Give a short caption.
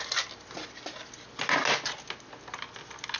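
Irregular plastic clicks and clatter from handling a network cable tester and snapping the cable's RJ45 plugs into its ports.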